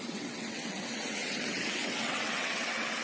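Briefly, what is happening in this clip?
Steady rushing roar of the swollen Siang River in monsoon flood, its turbulent brown water churning past below.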